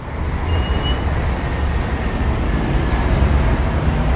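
Outdoor city ambience: a steady low rumble of traffic under an even hiss, fading in at the start.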